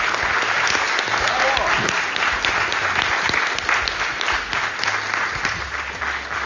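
Audience applauding at the end of a talk, the clapping thinning out and fading over the last couple of seconds.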